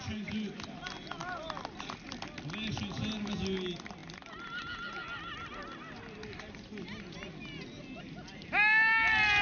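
Handlers shouting short commands at a pair of draft horses hauling a log, with scattered clatter from the team. Near the end comes a loud, drawn-out call.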